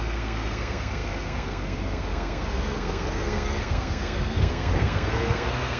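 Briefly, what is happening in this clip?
A motor vehicle passing along a street.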